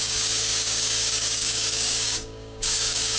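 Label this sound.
paint sprayer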